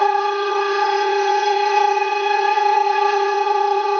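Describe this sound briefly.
Steam locomotive whistle blown in one long continuous blast.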